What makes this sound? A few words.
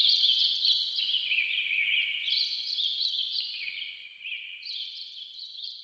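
chirping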